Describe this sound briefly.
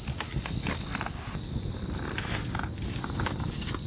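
Insects chirping in a steady, pulsing high trill over a burning wood campfire that gives off irregular sharp pops and crackles.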